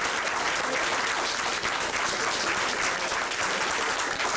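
An audience applauding, a dense steady clapping.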